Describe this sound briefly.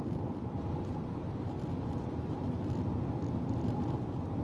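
Steady road and engine noise from inside a car's cabin while cruising at highway speed.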